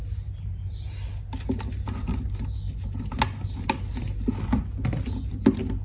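Silicone Squigz suction-cup toy pieces being picked up and fitted together: a run of soft clicks and light knocks, the sharpest about five and a half seconds in.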